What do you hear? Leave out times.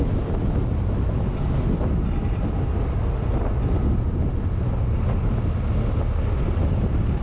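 MAN 4x4 truck's diesel engine running steadily as the truck drives along, with road noise from the gravel track and some wind on the microphone.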